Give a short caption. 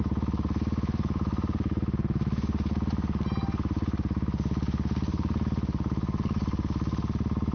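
Motorcycle engine running steadily at low revs.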